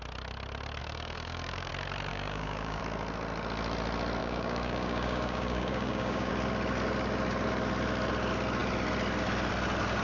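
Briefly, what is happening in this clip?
Fordson Major E1A tractor's four-cylinder diesel engine running hard.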